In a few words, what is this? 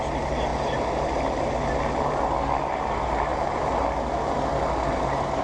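vehicle engine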